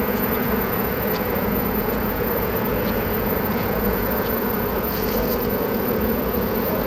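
Honey bees buzzing steadily at an opened hive while honey frames are brushed clear of bees: an even, low hum with a few faint ticks.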